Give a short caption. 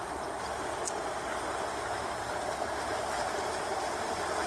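Fast-flowing mountain river rushing steadily over its stony bed.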